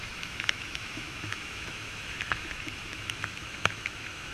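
Rushing whitewater below a waterfall, a steady hiss, with scattered sharp ticks through it.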